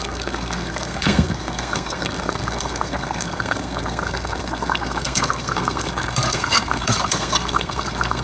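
Sauce bubbling in a metal pan of fish pieces as a slotted metal spatula stirs and bastes. The spatula knocks against the pan once about a second in, then clicks and scrapes against it several times near the end.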